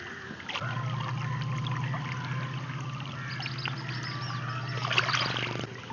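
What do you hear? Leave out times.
Water splashing and trickling as hands work a fish free of a gill net in shallow paddy-field water.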